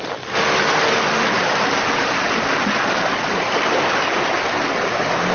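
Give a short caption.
Land Rover Defender's tyres ploughing through a muddy, water-filled rut.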